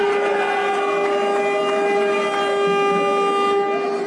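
A horn sounding one long, steady, loud note, with a few fainter steady tones alongside it.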